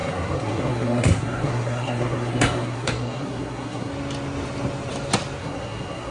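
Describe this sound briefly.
A few sharp metal clanks and knocks as a sheet pan on a wire rack is pushed into a commercial countertop oven with steel tongs and the oven door is shut.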